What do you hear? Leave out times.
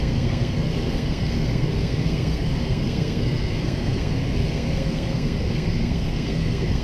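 Steady chorus of cicadas, an even high-pitched hiss, over a constant low rumble that is louder than the insects.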